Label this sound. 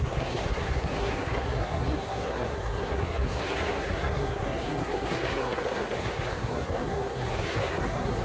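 boat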